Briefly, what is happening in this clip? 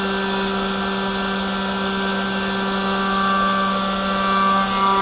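500 W spindle on a 3018 desktop CNC router running steadily.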